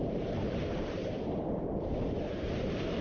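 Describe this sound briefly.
Loud, steady rush of big whitewater churning around a kayak, heard from a camera right at water level.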